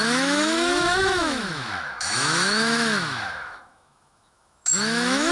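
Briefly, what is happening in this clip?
Brushless motors and propellers of a 250-size FPV quadcopter spinning up in throttle blips.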